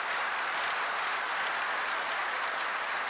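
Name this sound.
applause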